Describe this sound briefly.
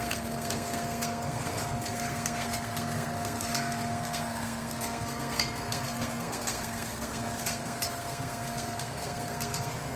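Toro Ultra electric blower vac in vacuum mode, its motor and impeller whining steadily as it sucks up dry leaves into its bag, with many short clicks and rattles from leaves and sticks going through.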